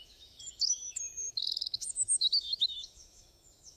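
Birdsong: a string of high chirps, whistles and a quick trill, loudest in the middle and fading away near the end.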